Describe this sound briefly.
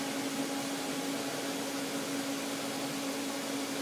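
Steady machine hum with a constant low drone from a powered-up DMG Mori Sprint 42 CNC Swiss lathe, with no cutting or axis moves heard.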